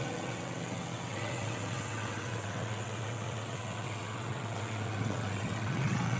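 Swaraj 855 tractor's three-cylinder diesel engine running steadily while pulling two trailers loaded with sugarcane, getting somewhat louder about two-thirds of the way through.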